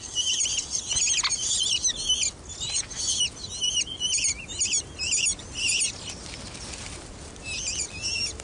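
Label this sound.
bird chick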